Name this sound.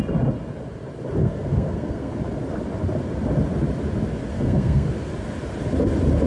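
thunderstorm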